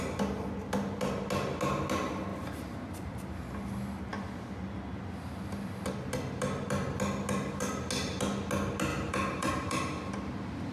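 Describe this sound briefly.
Hand chisel paring the protruding end of a leg tenon flush with a wooden stool seat.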